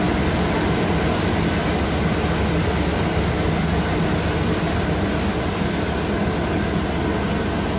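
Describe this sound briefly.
Corn grinding mill machinery running steadily: a loud, continuous mechanical din with a constant hum underneath.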